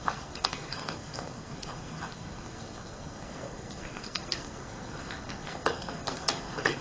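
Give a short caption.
Red fox eating from a bowl: faint, irregular crunching and clicking chews in clusters.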